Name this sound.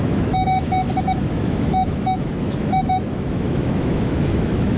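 metal detector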